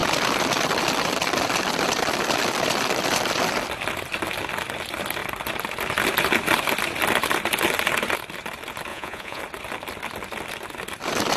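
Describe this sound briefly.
Paintball markers firing in rapid, continuous volleys: a dense rattle of shots and paintballs splatting on the board.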